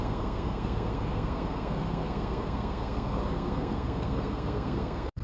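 A steady low engine drone, with faint voices behind it. It cuts off abruptly a little over five seconds in, followed by a short click.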